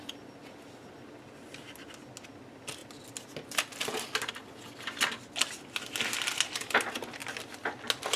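Clear plastic packaging bag crinkling as it is handled, in irregular crackles that start about two and a half seconds in.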